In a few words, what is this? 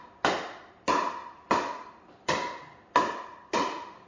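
pickleball paddle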